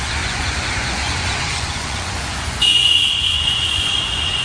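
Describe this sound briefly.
Traffic noise from the city around the park: a steady low rumble of road traffic with car horns honking.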